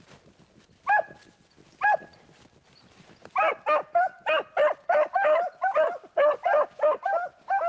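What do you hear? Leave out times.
A pack of beagles baying on a rabbit's scent trail. A few scattered barks come first.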